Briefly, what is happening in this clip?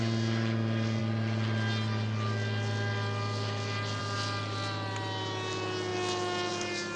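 Nitroplanes Kangaroo radio-control plane's engine and propeller droning steadily in flight.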